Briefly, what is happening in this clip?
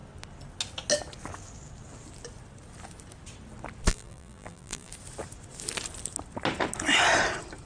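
A man drinking from a glass jar of lemonade.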